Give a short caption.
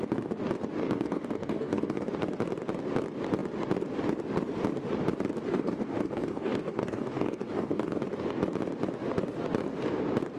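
Fireworks display.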